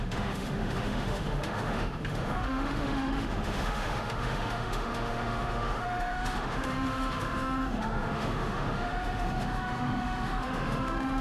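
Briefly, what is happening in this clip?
Honda Civic Type-R rally car's four-cylinder engine at full throttle, heard from inside the cabin: the pitch climbs through each gear and drops back at every shift, again and again. A steady rush of tyres on gravel runs underneath.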